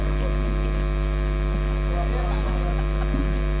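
Steady electrical mains hum, a low buzz with a ladder of overtones, carried by the sound system or recording chain.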